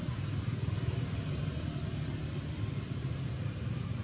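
Steady outdoor background noise: a continuous low rumble with a hiss above it and no distinct events.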